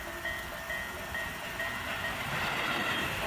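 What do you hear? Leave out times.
Japanese level-crossing warning bell ringing in an even, repeating ding.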